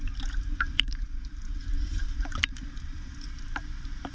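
Water lapping and gurgling around a half-submerged camera, heard muffled, over a steady low rumble, with scattered sharp clicks.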